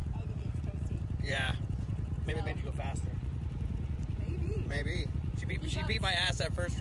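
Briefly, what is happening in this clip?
A UTV engine idling steadily, a loud low even rumble.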